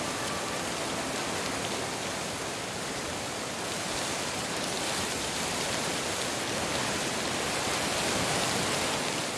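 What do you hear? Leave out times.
Heavy thunderstorm rain pouring down steadily, a dense even hiss of rain on the ground and roof.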